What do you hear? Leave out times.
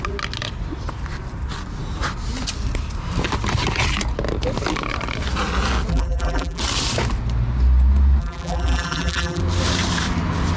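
Plastic bags rustling and a plastic plate scraping and knocking on brick paving, a string of irregular clicks and crackles, over a low rumble.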